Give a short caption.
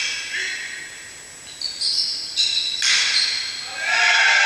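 Volleyball rally on a sports-hall floor: several sharp ball hits.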